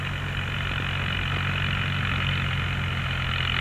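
Ford tractor engine running steadily while pulling a mounted plough, a low even hum with no change in speed.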